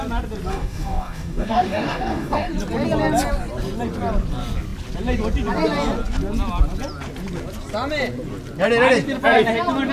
India, Karnataka, Hampi, Kollywood, filming, cinema